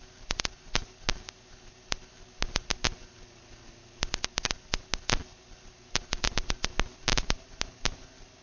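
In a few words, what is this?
drone camera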